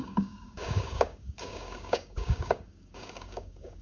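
Electric protein powder dispenser running in short spells as it drops powder into a plastic shaker bottle, with clicks and light knocks between.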